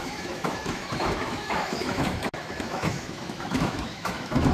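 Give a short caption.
Small electric RC banger cars with ABS plastic bodies racing on a carpet track: a constant busy clatter with many sharp knocks as the cars bump each other and the track barriers.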